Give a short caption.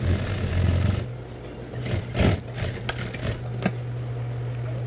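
Industrial sewing machine humming steadily.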